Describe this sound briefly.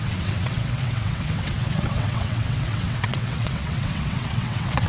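Light rain or dripping water after rainfall: a steady hiss over a low rumble.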